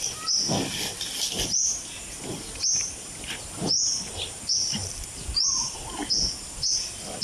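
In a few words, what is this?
bird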